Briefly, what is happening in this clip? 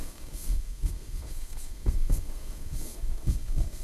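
Dry-erase marker writing on a whiteboard: a series of short, irregular strokes and taps as terms are written out and crossed through.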